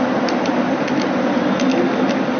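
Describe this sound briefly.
Buttons of a Casio fx-991EX scientific calculator being pressed in quick succession: a string of about ten short, irregular clicks.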